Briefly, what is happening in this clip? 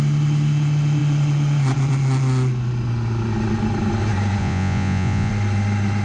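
Yamaha R6's inline-four engine running on track, heard from the bike's onboard camera.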